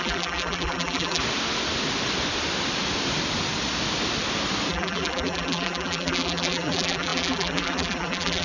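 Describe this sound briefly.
Steady rushing of a 25-metre waterfall plunging into its pool.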